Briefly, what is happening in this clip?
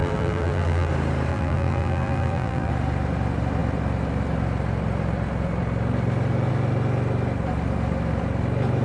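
Triumph Speed Twin 900's 900 cc parallel-twin engine running at highway speed. The engine note steps up and down in pitch several times with throttle and gear changes, over a steady rush of road and wind noise.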